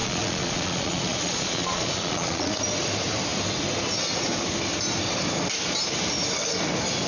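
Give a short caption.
Steady machinery noise of a compressor production line, with occasional small metallic clinks.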